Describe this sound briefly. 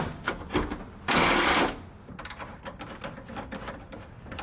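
Cordless drill-driver running in repeated short bursts, backing out the small Torx screws that hold a truck's grille, with light clatter of metal and plastic between the bursts.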